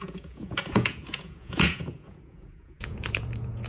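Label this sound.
hair dryer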